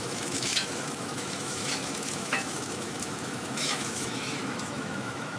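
Oil sizzling steadily on a hot flat-top griddle under birria tacos crisping in freshly added oil. Metal tongs click against the griddle a few times as a taco is turned.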